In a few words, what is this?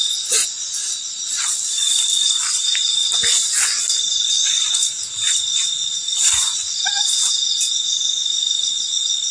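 crickets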